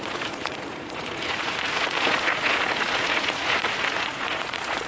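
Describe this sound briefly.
Bicycle tyres rolling over a gravel path, a dense crackle of small stones under the wheels that swells and eases several times.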